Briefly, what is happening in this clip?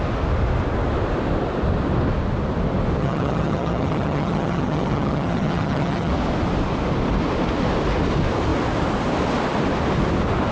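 Ocean surf breaking and washing over a rock ledge at the water's edge: a steady rush of white water and foam.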